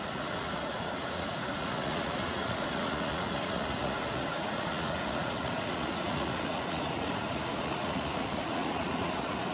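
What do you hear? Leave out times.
Muddy river water rushing over granite rock slabs in rapids.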